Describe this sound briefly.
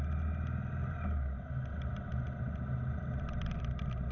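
Motorcycle engine running while riding in traffic, its pitch slowly rising and falling with speed, over steady road noise.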